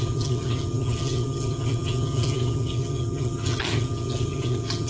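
Steady low electrical hum with faint, soft handling sounds and a few light clicks as dough is worked by hand.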